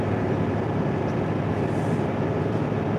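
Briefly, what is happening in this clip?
Steady low drone of a semi-truck's diesel engine and tyre noise, heard from inside the cab at highway speed on a downhill run.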